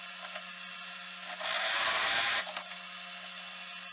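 A bench drill press runs with a steady low hum. About two seconds in, a large conical countersink bites into the edge of a hole in a rusty steel bar for just under a second, a harsh, loud cutting noise, then the machine hums on alone.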